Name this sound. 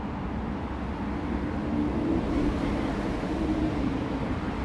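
road traffic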